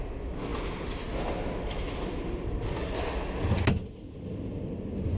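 Ice hockey play: skates on the ice and the clatter of sticks, with one sharp crack about four seconds in, the loudest sound, as play comes in on the net.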